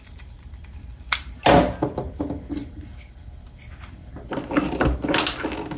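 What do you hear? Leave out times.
Small screws being driven by hand into black 3D-printed plastic parts: scattered light clicks and short scratchy turns of the screwdriver, with a few sharper knocks as parts are handled and set against the desk.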